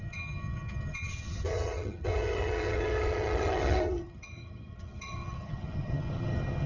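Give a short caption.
A Kansas City Southern freight train's diesel locomotives sound their air horn in a series of blasts for a grade crossing, over a low engine rumble and the steady ringing of the crossing signal bell. The last two long blasts come close together.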